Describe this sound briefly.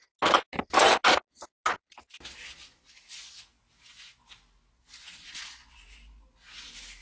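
Metal C-clamps and bar clamps being unscrewed and taken off a glued wooden axe handle: irregular clicks, knocks and scrapes of metal on wood and metal.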